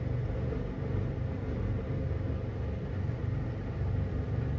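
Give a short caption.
Salted broth with udon noodles and chicken boiling in a pan on the stove: steady bubbling over a low rumble.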